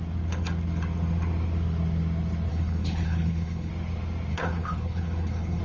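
Spanner and pliers working a small terminal nut on an alternator, giving a few light metallic clicks; the clearest comes about four and a half seconds in. A steady low hum sits under them.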